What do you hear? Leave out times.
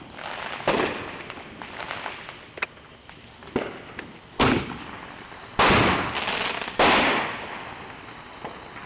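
Consumer fireworks going off.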